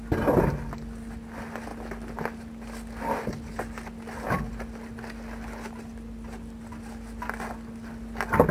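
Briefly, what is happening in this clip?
Scattered knocks, clanks and scrapes as a heavy truck wheel is levered with a steel bar and worked onto its hub, about ten irregular strikes.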